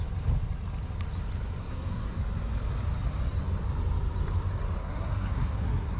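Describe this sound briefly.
Steady low outdoor rumble.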